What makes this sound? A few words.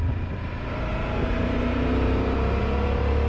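motorcycle engine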